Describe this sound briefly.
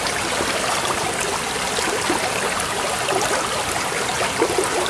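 Steady babbling of a flowing stream, water trickling and splashing over stones.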